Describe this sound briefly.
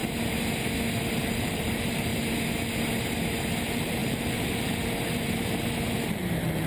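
Model airplane's motor and propeller droning steadily, heard from the airplane itself, under a heavy rush of wind on the onboard microphone.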